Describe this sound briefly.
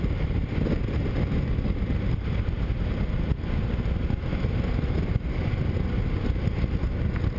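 Motorcycle riding along at speed, heard from the rider's helmet camera: a steady low rumble of engine and wind.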